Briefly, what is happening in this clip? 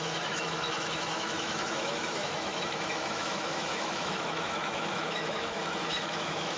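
Three-roll thread rolling machine with automatic tube loader running.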